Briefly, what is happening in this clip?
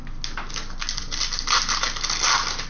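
Cardboard trading-card box being torn open and its wrapped card packs crinkling as they are unloaded and handled: a run of short, irregular rustles, tears and clicks.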